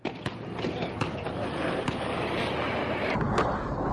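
Skateboard wheels rolling on an asphalt court, with a string of sharp clacks from the board, and a louder pop about three and a half seconds in as the skater ollies.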